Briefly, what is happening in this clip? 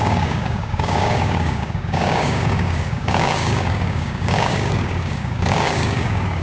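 Indian Chieftain V-twin through V-Performance twin slip-on mufflers.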